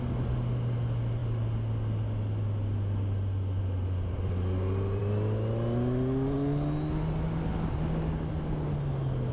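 Kawasaki Z1000SX's inline-four engine running under way, with wind noise over it. The engine note holds steady, climbs as the bike accelerates from about halfway through, and eases off again near the end.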